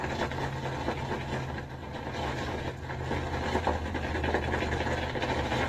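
Shaving brush being swirled through thick shaving-soap lather in a ceramic bowl, building the lather: a faint, soft, scratchy swishing. A low steady hum runs underneath.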